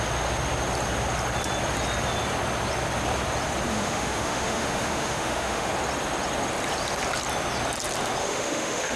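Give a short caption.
Water trickling and running steadily.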